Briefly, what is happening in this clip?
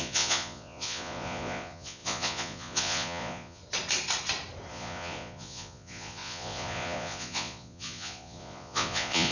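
Mason's trowel scraping and tapping in wet cement screed mortar as it is packed over a steel wire mesh laid across a screed joint: irregular scrapes and knocks.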